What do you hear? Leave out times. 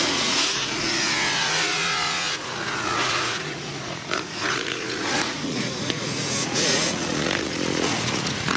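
Several motocross dirt bikes riding a track, their engines revving up and down through corners and jumps. The engines overlap, each one's pitch rising and falling again and again.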